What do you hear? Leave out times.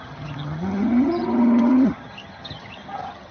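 Aussie Red dairy cows mooing.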